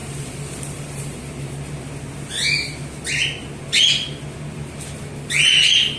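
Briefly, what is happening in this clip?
A group of cockatiels calling: short shrill squawks, many sliding downward in pitch, coming in clusters with short pauses between them. A steady low hum runs underneath.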